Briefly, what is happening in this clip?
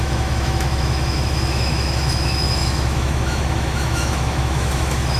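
Diesel railcar running along the line, a steady low engine and running rumble heard from the cab.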